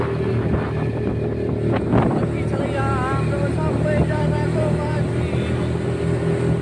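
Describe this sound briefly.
Quad bike (ATV) engine running steadily while riding.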